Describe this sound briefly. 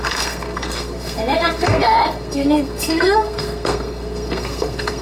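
Kitchen utensils and dishes knocking and clinking on a stovetop and counter: a few sharp knocks.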